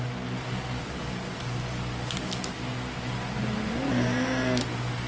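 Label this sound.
fan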